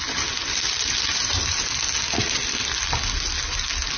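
Butter sizzling under a stuffed sandwich toasting on a hot flat iron griddle (tawa): a steady sizzle with fine crackles.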